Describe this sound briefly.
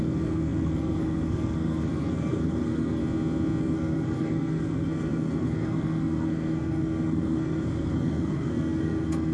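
Steady engine and airflow noise heard inside the cabin of a Boeing 737 climbing after takeoff, its CFM56 turbofans at climb power, with a constant hum of steady tones underneath.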